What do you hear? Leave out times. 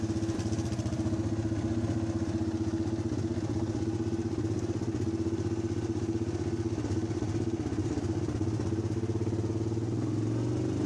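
ATV engine running at low road speed, heard close from the rider's seat, steady with the pitch dipping and picking up again now and then as the throttle eases and opens.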